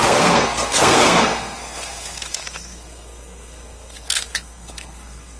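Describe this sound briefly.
Taurus 24/7 pistol firing as it is shaken in the hand.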